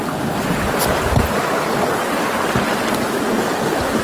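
Steady rushing of running creek water, with one sharp knock about one and a half seconds in.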